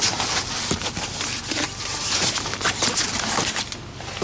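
Things being handled and moved around: an irregular run of small knocks and clicks with rustling between them.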